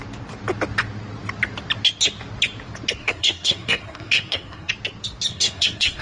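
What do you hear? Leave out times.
Japanese macaques screeching, in rapid runs of sharp, high-pitched squeals.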